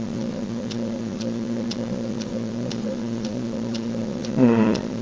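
Steady ticking, about two ticks a second, over a low steady hum.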